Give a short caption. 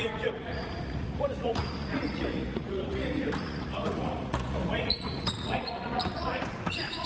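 Basketball bouncing on a hardwood gym floor, a string of irregular sharp knocks, with people's voices underneath.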